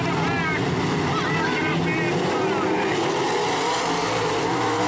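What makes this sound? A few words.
race car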